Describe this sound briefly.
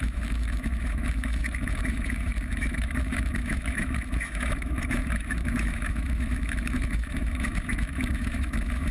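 Steady rumble and wind buffeting on a mountain bike camera's microphone as the bike rolls over a gravel track.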